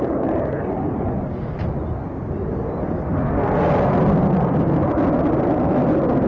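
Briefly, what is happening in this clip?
Loud, continuous rumble of a display aircraft's engines in flight, mixed with wind buffeting the microphone.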